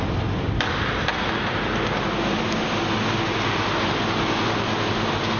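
Steady loud running noise of a cold store's refrigeration plant. About half a second in comes one sharp metallic clunk from the insulated cold-room door's lever latch.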